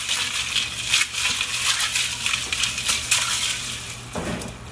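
Ice cubes clinking and water sloshing as a hand stirs deer backstrap in an ice-water salt brine in a bowl, with many quick irregular clinks.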